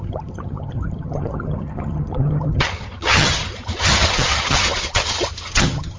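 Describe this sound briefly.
Choppy lake water sloshing and splashing, with wind rumbling on the microphone.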